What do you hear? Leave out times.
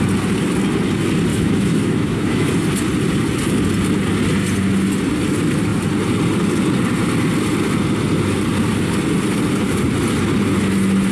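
Kubota DC-70 combine harvester running steadily as it cuts rice: a continuous diesel engine drone mixed with the noise of the cutting and threshing machinery under load.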